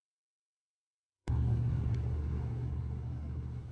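Steady low rumble of a motor vehicle's engine, cutting in suddenly about one and a half seconds in after silence and easing off slightly in level.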